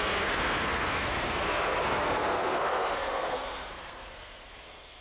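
Jet engine noise of a Boeing 757 airliner, loud and steady at first, then fading away over the last couple of seconds.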